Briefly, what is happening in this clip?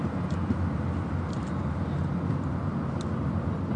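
Steady low background rumble outdoors, with a few faint small clicks and taps from the plastic parts of a Transformers Prime Wheeljack action figure being moved by hand.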